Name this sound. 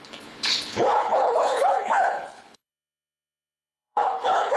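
dog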